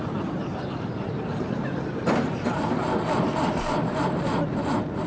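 A vehicle engine idling over street noise, with a sudden knock about two seconds in followed by light clattering and rattles.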